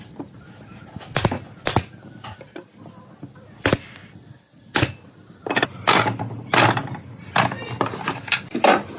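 Wooden frames and slats knocked against each other and set down on a wooden table: a few sharp, spaced-out wooden knocks, then a quicker clatter of knocks and clicks in the second half.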